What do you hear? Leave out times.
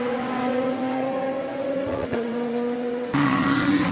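Peugeot 306 Maxi kit car's high-revving 2-litre four-cylinder (PSA XU10J4RS) at full throttle on a rally stage, the pitch climbing and dropping sharply at each quick upshift. Several passes follow one another, with the engine easing off and building revs again in the later ones.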